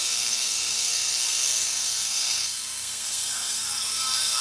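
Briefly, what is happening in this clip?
Steady machine hum with many evenly spaced overtones, like a running motor.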